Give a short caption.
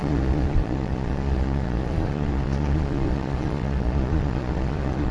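Mercedes-Benz Citaro O530 bus at a steady cruise: an even engine drone with road noise, heard from inside the cabin.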